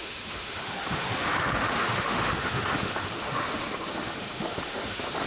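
Storm wind blowing across a phone microphone in gusts, with the strongest gust about one and a half seconds in.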